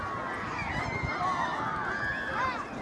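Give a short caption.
Several high-pitched voices shouting and calling over one another, with no clear words, over a low rumble of outdoor noise on the microphone.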